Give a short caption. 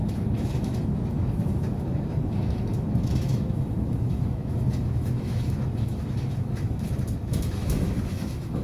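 City bus interior while driving: a steady engine and drivetrain hum, with clicks and rattles from the bus body and fittings.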